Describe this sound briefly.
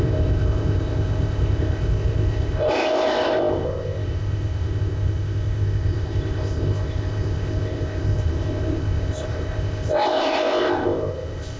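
Nathan K5LA five-chime air horn on Amtrak Dash 8-32BWH 503, sounded in four blasts.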